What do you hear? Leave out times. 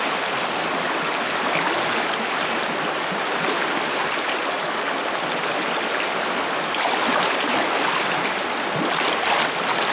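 A shallow, rocky river rushing steadily over stones.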